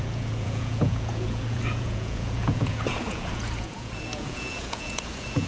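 Small outrigger paddle boat on calm water: a steady low motor hum that stops about three and a half seconds in, with a few sharp knocks from the boat.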